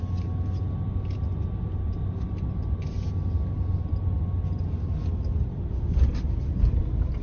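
Car driving at low speed, heard from inside the cabin: a steady low rumble of engine and tyres. A couple of louder knocks come near the end.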